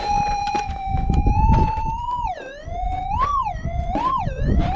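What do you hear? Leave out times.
Gold prospecting metal detector's steady threshold hum through its speaker.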